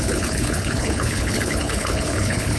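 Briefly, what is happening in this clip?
Small fountain's water falling steadily from a wall spout into a shallow pool lined with river stones, a continuous splashing trickle.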